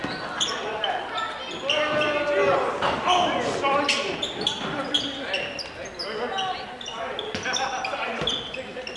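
Basketball bouncing on a hardwood gym floor during live play, with players' shouts and short high sneaker squeaks, all echoing in the gym.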